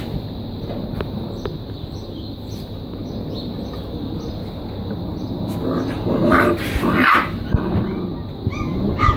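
Five-week-old puppies yipping and yelping as they play-fight, a burst of short high calls about six to seven and a half seconds in, the loudest near the middle of it, and a couple more near the end.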